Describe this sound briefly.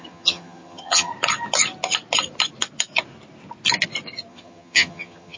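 Close-up eating sounds: a quick run of sharp wet clicks and smacks from sipping, chewing and a metal spoon against a ceramic bowl.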